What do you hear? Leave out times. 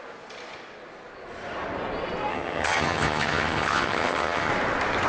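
Ice hockey faceoff: faint rink room tone.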